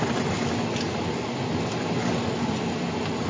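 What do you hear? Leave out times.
Steady road and engine noise heard inside the cabin of a moving car.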